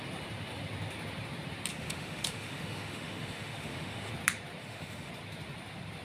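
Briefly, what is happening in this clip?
Steady low background rumble of machinery, with a handful of sharp metallic clicks and knocks from hand tools working the terminals of a steel disconnect switch enclosure.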